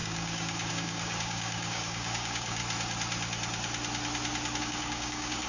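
MerCruiser 4.3LX GEN+ V6 inboard boat engine running steadily at a constant speed, heard close up in the open engine bay, with a fast, even ticking over the drone.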